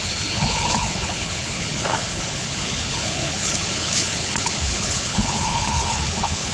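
Steady outdoor background hiss with a few faint, drawn-out animal calls: a short one about half a second in, a falling one a little later, and a longer wavering one past the middle. Two sharp clicks stand out, one early and one near the middle.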